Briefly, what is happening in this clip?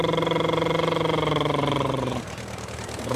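A man imitating a vehicle engine with his voice.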